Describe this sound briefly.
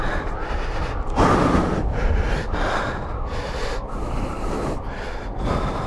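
A rider breathing hard from the effort of pedaling.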